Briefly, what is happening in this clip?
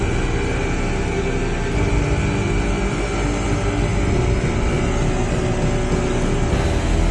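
Petrol backpack leaf blower running steadily at full speed, its engine note over the rush of air blasting from the blower tube.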